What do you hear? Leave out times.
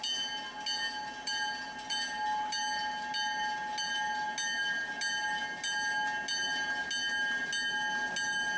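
Diesel locomotive approaching.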